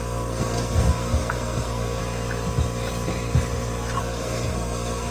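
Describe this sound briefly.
Steady low electrical hum with a few faint tones in it, and a few soft taps and knocks of hands and food at the table.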